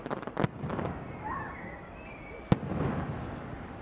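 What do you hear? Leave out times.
Aerial fireworks bursting: sharp bangs scattered through.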